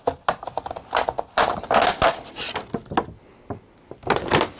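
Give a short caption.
Damaged anti-reflective plastic film being peeled off the glass face of a CRT and handled: a run of irregular crackles and crinkles.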